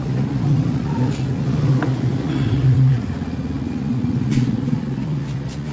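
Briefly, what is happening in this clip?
A motor vehicle engine running, a steady low rumble that swells and eases a few times. A few light metallic clicks come from parts being handled.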